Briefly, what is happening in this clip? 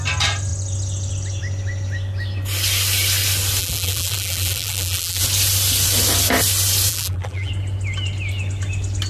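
Kitchen working sounds over a steady low hum.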